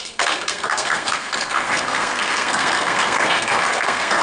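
Room full of guests applauding: a few scattered claps, then full applause breaks out about half a second in and holds steady.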